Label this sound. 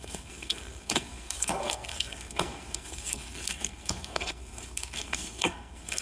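slime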